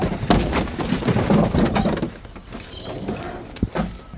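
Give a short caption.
Tyres and alloy wheels being loaded into a hatchback's cabin and boot.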